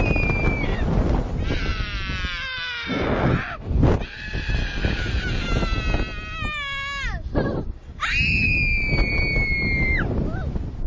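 Young girls screaming on a Slingshot reverse-bungee ride: a string of long, high-pitched screams, several falling in pitch as they end, with short breaks between them. Wind rushes over the microphone throughout.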